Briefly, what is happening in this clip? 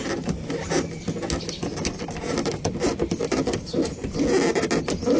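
Fingers working at the plastic underbody cover's fasteners to lower it, giving irregular small clicks, scrapes and rubbing of plastic.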